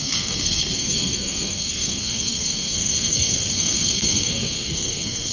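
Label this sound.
insects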